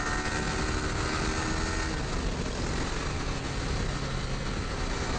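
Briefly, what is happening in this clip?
Motorcycle engine running steadily at cruising revs.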